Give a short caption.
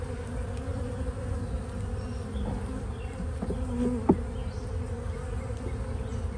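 Honeybees humming steadily around an opened hive, the colony stirred up by the inspection.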